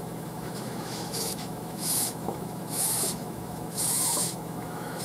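Nylon paracord being pulled through a knot and through the fingers: about five faint, soft swishes of cord rubbing on cord.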